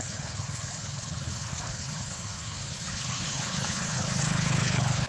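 A motor vehicle engine running, a steady low hum that grows louder near the end and then cuts off abruptly.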